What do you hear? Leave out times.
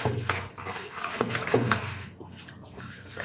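Wire whisk beating pakora batter in a steel pan.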